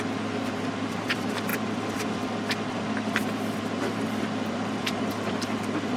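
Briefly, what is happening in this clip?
Paper being folded and creased by hand: small, scattered crinkles and clicks over a steady background hum.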